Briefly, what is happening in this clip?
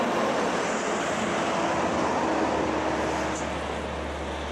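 Diesel engines and tyres of heavy trucks, a Mitsubishi Fuso dump truck and Hino box trucks, passing close by one after another.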